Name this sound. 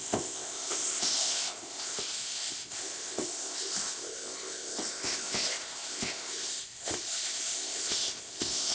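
vacuum cleaner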